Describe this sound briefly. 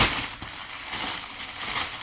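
Plastic packaging rustling and crinkling as it is handled.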